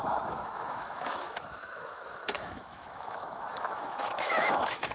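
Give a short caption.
Skateboard wheels rolling on a concrete bowl, a continuous rolling rush that swells and fades as the board carves the transitions. Sharp clacks and knocks of the board and trucks come now and then.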